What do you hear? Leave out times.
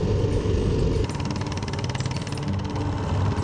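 Small single-cylinder Predator gas engines running at cruising speed on mini bikes, heard up close on board with wind rush.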